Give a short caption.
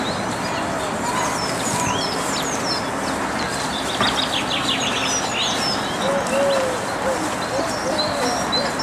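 Small birds chirping and singing throughout, many short high calls over a steady outdoor background.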